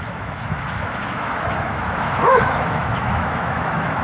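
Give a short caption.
Dog barking in short bursts while playing with a soccer ball.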